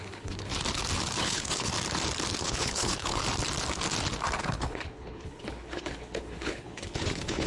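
Plastic lure packaging crinkling and rustling as packs are handled, with scattered light clicks and taps. The crinkling is densest from about half a second in to about four and a half seconds in, and picks up again briefly near the end.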